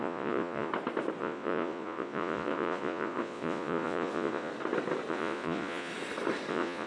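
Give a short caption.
Fireworks display.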